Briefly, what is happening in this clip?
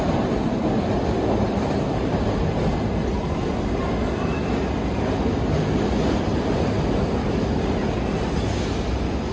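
R68 subway train pulling into an underground station: a loud, dense rumble of steel wheels on rail that gradually eases as the train slows.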